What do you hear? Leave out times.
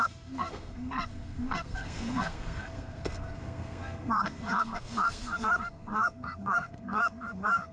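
Canada goose honking.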